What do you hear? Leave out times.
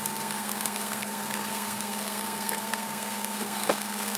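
Several handheld sparklers burning, a steady fizzing hiss with many small scattered crackles. A steady low hum runs underneath.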